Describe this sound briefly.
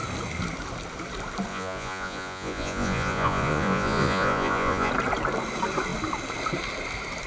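Scuba diver's exhaled bubbles gurgling out of the regulator, heard through the underwater camera housing.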